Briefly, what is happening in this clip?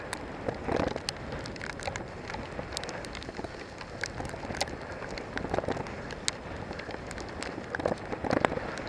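Storm wind buffeting a helmet-mounted camera's microphone on a mountain bike descending a muddy trail, with the hiss of tyres and spray through wet mud and many short clicks and knocks from the bike over rough ground.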